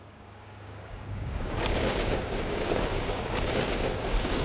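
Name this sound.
snow groomer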